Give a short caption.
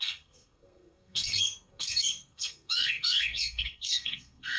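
Long-tailed shrike (cendet) singing: bouts of fast, scratchy chattering and harsh squawks.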